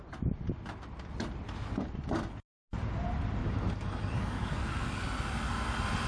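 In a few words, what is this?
power drill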